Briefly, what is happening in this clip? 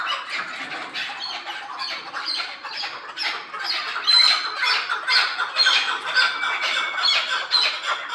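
Chukar partridges calling in a fast, unbroken run of repeated notes.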